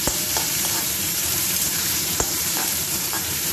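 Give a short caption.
Chopped onion and tomato sizzling steadily in hot oil in a metal kadai while a spatula stirs them, with a few light taps of the spatula against the pan.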